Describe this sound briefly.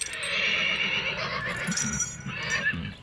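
Scattered light clicks and clatters.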